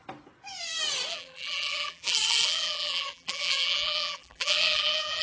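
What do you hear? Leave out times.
Asian small-clawed otter calling.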